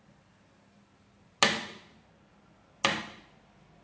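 Two sharp knocks about a second and a half apart, each dying away briefly in the room.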